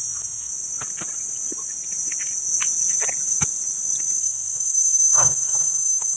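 Steady high-pitched chorus of forest insects, with scattered soft crackles and snaps, the loudest two near the end.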